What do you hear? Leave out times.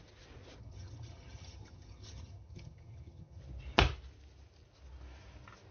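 Handling noise of a shopping-trolley wheel being fitted onto its axle.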